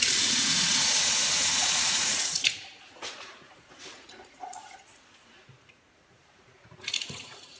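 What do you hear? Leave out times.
Water running from a chrome pillar tap into a sink basin.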